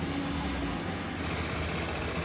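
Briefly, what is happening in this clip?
Kasinski GTR Comet 250's V-twin motorcycle engine running as the bike rides by on a town street.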